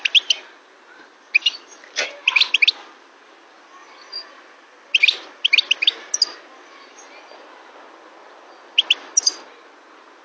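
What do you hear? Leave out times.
European goldfinch singing: short phrases of rapid, high twittering notes, a handful of phrases with quiet pauses between them.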